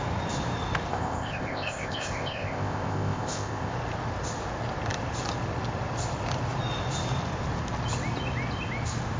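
Outdoor ambience of small birds chirping in short high calls over a steady low hum, with scattered short clicks.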